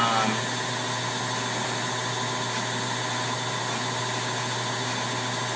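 Brother SE350 sewing machine's motor running steadily as it winds a bobbin.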